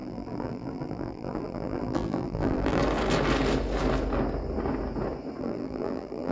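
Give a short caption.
Oxy-acetylene torch with a brazing tip burning a rich flame, a steady rushing hiss with constant crackle, heating a tool-steel cutter to red heat for hardening.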